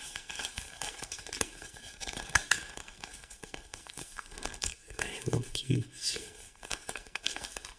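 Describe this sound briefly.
A toothbrush's plastic blister pack crinkling and crackling as it is handled and torn open, with irregular sharp clicks and snaps throughout.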